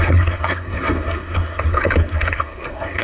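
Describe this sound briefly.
Double sea kayak being paddled: irregular paddle splashes and water slapping against the hull, picked up through the bow.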